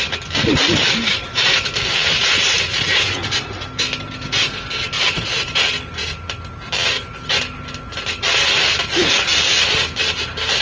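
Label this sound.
trampoline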